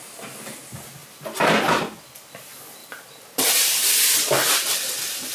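A bubble-wrapped plastic model-car display box handled on a tabletop: a short knock about one and a half seconds in, then about two seconds of rustling and scraping as it is slid across the table.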